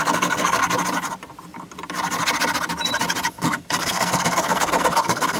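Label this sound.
wood rasp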